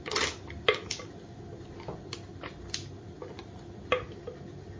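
A few faint clicks and soft scrapes, spread out, as thick cream is scraped from a glass mixing bowl into a plastic piping bag.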